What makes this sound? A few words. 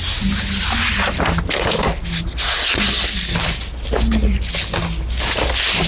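paper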